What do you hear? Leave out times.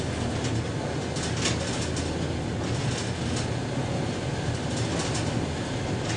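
1977 KONE inclined elevator car climbing its inclined track: a steady low running noise with scattered sharp clicks and clacks as it travels.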